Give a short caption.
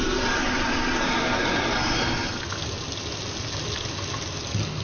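Water rushing steadily as the supply to a partly disassembled shower valve is turned back on.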